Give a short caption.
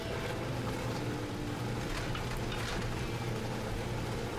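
Wooden spatula stirring and tossing noodles and vegetables in a large cooking pot.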